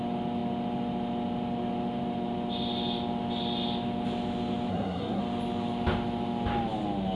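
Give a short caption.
MAN Lion's City A21 NL273 CNG city bus heard from inside.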